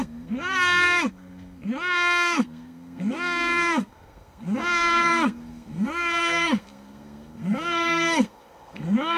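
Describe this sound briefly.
Spanish fighting bull bellowing over and over in a steady rhythm.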